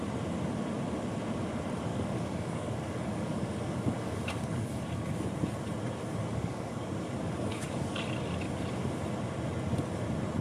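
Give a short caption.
Car driving, heard from inside the cabin: steady engine and road noise.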